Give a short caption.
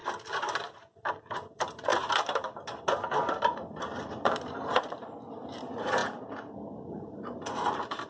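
Sheet-steel shell of an old folded-seam muffler being pried and peeled open, in irregular bursts of metal scraping and clanking.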